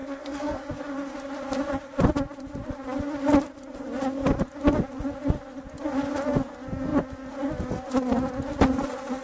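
Honeybees buzzing in a steady hum whose pitch wavers slightly, with scattered sharp ticks throughout.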